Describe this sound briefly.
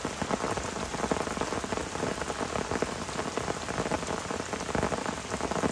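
Heavy rain falling steadily, a dense hiss with many close drop hits.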